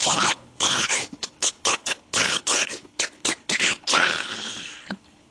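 A man making vocal percussion with his mouth, beatbox-style: an irregular run of sharp clicks, pops and hissed puffs, ending in a longer fading hiss about four seconds in, then it goes quiet.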